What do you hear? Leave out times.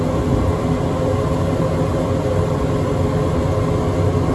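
Mowrey hydraulic elevator car descending slowly, with a steady hum and rumble from the ride.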